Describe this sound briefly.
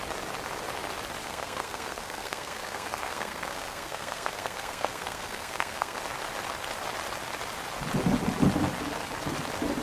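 Steady rain falling on an umbrella canopy.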